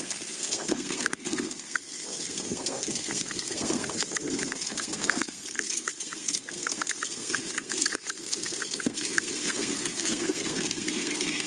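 Dogsled running across tundra: the sled scraping and rattling over dry grass, snow and ice, with a steady rush and many quick clicks, loudest in the first half.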